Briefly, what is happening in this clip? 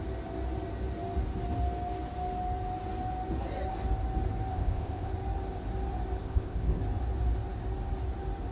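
Tram running along its rails, heard from inside the car.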